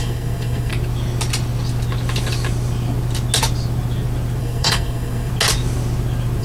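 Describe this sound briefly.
Computer keyboard typing: scattered keystrokes.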